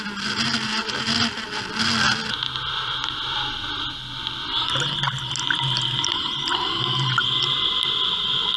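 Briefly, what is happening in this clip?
Water noise and scraping picked up by an underwater camera on a fishing rig as it is dragged over the seabed and drawn up through the water.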